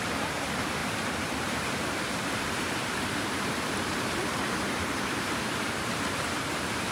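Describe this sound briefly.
Rapids of a rocky river rushing steadily: an even, unbroken water noise.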